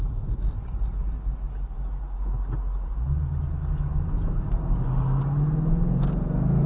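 Ford Mustang's engine running at a stop, then pulling harder from about two and a half seconds in, rising in pitch as the car accelerates away, heard from inside the cabin.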